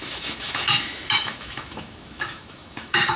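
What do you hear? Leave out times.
Forks and spoons clinking and scraping against dinner plates as people eat. The clicks are small and faint.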